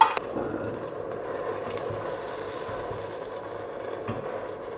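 Red cabbage in a stainless steel pot coming up to the boil, a steady bubbling. A spoon gives one short knock against the pot just after the start.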